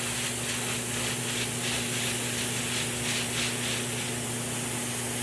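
Airbrush spraying paint along the edges of a paper stencil: a steady hiss that swells in quick pulses through the middle, over a steady low hum.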